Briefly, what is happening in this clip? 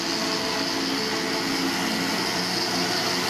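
Two-stage raffia plastic recycling machinery running: a loud, steady motor drone with held hum tones over a wide hiss.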